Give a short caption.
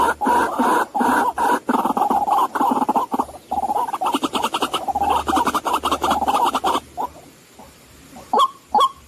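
White-breasted waterhens calling.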